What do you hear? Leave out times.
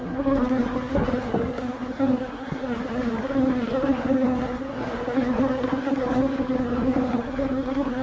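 Honeybees buzzing thickly around the microphone during an open-hive inspection: a loud, steady droning hum. The bees are agitated and defensive.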